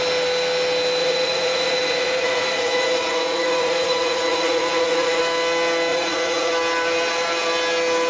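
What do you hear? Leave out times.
Festool router with a large slab-flattening bit cutting across an olive ash slab on a flattening jig: a steady high whine over the noise of the cut.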